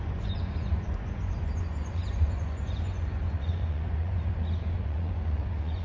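Outdoor ambience: small birds chirping in short high notes every half second or so, over a steady low hum.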